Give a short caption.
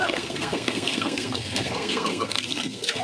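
A flock of hens clucking continuously in many short, overlapping calls as they crowd in to feed on thrown pieces of roti.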